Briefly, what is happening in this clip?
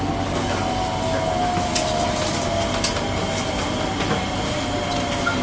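Interior of an SMRT C151B train car standing at a station with its doors open.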